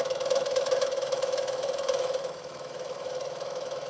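Scroll saw running, its reciprocating blade cutting through plywood with a rapid, steady buzz. About two and a half seconds in it gets quieter.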